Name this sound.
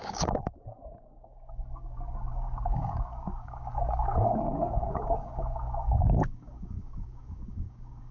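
pool water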